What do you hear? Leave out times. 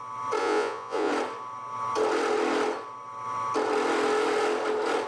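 Milling machine spindle running with a steady whine while a 1-1/8 inch drill bit cuts into an aluminum drive rail. The cutting comes in about six separate bursts.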